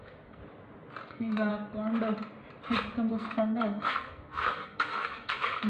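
Stainless-steel chakli press being handled: sharp metal clicks and clinks as the steel cylinder is fitted into the lever frame, one sharp click at the start and a run of them in the second half.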